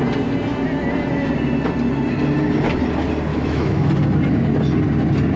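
Claas Axion tractor engine running steadily under load, heard from inside the cab while it pulls a plough, with a few brief clicks and rattles. A little past halfway the sound gets deeper and somewhat louder.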